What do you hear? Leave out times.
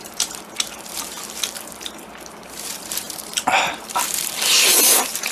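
Close-up eating sounds: chewing of pieces of fried pork with small wet clicks and squishes.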